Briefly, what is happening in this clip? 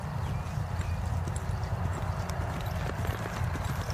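Hoofbeats of a two-year-old gray horse loping on soft, worked arena dirt.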